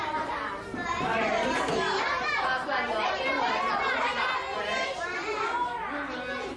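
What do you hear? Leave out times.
Many young children talking over one another at once, a steady hubbub of overlapping voices with no single speaker standing out.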